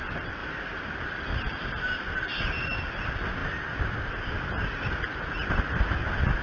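Wind buffeting an outdoor nest-cam microphone in irregular low rumbling gusts, over a steady hiss of wind and weather.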